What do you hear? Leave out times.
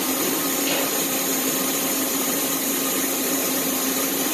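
Steady hum and whir of a powered-up Mazak CNC lathe standing at idle, with a constant low tone under an even whooshing noise.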